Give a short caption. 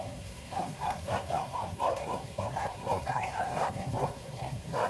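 Many short animal calls, irregular and overlapping, repeating throughout.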